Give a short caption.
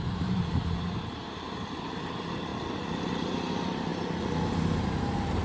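Tractor diesel engine running steadily under load while pulling a rotary tiller through wet paddy mud.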